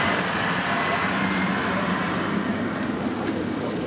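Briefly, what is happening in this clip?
Diesel farm tractor engine running steadily at a tractor pull, a constant even hum with no revving.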